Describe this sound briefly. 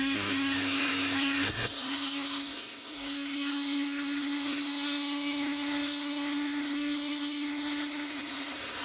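Welling washing-machine universal motor running on the bench, turning anticlockwise: a steady whine over the hiss of its carbon brushes on the commutator.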